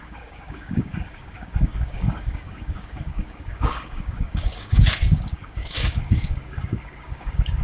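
Hands stretching and rubbing a wet, translucent film: soft handling noise with irregular low bumps, and a few brief rustles between about three and a half and six and a half seconds in.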